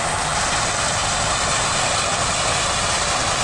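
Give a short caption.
Steady outdoor hiss of ambient noise with no distinct events.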